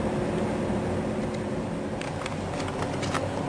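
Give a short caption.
A steady background hum with a few held tones.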